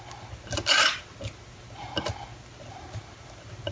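A 3-inch wood screw turned by hand into un-drilled wood with a cordless screwdriver used as a manual driver. A short rasping scrape about a second in, then a few faint clicks.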